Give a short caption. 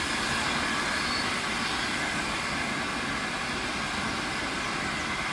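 BR Standard Class 8P three-cylinder Pacific No. 71000 Duke of Gloucester working steam, a steady rushing roar with no distinct exhaust beats, easing off slightly.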